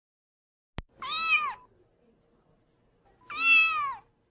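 A kitten meowing twice, two high meows about two seconds apart, each falling in pitch at the end, with a short click just before the first.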